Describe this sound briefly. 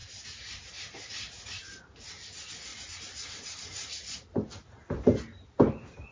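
Charcoal rubbing and scratching on drawing paper in short strokes as a portrait is shaded.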